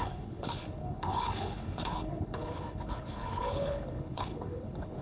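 Metal spatula scraping and tapping on an iron tawa as parathas are pressed and turned, with a few sharp clicks of metal on metal over the faint sizzle of frying in ghee.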